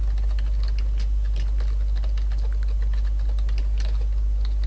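Typing on a computer keyboard: a quick, irregular run of keystroke clicks, over a steady low electrical hum.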